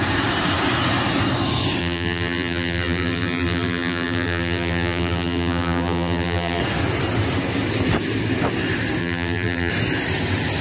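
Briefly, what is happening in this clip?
Steady low rumble of engines.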